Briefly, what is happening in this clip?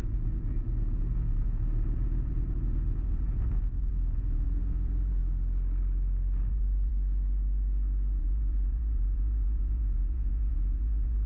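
Motorcycle engine running at road speed under heavy wind rumble on the microphone.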